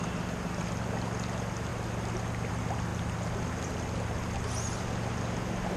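Creek water flowing: a steady, unbroken rush of current.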